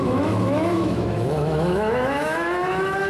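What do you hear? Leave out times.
Motorcycle engine held at high steady revs during a burnout, rear tyre spinning on the pavement.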